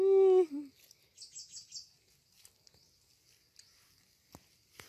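A man's voice holds a sung "đinh" tone for the first second. About one and a half seconds in, a bird gives a quick run of five or six high chirps, followed by a few faint clicks.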